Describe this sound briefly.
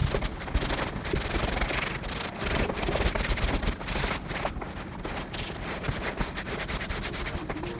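Bare hands rubbing beeswax-oil leather conditioner into a leather jacket: uneven swishing of skin on leather, with scattered light knocks and taps as the jacket is handled.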